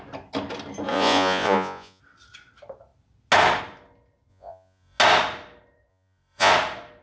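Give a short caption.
A hand sledge strikes a galvanized steel pipe coupling sitting on a piston of a seized engine.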